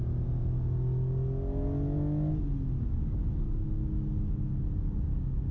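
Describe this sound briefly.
A 1992 Acura NSX's V6 engine, heard from inside the cabin, pulling hard through the gears. The pitch climbs steadily and falls sharply at each of several upshifts.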